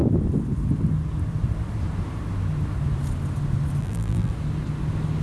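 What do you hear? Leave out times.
A low, steady engine hum, like a motor vehicle running nearby.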